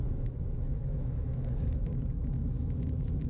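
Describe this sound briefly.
Steady low rumble of wind and tyre noise on a camera riding on a road bike, with a few short clicks and knocks from the bike and road.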